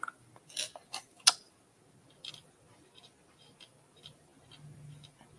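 Small beads clicking against each other and the cut-glass dish as they are picked out by hand: a few sharp clicks in the first second and a half, then fainter scattered ticks.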